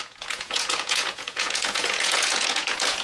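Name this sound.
packaging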